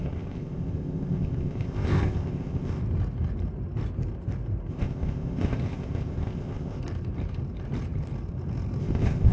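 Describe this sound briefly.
Steady low rumble of a car driving, heard from inside the cabin: engine and tyres on a rough, patched road surface, with scattered small knocks and clicks.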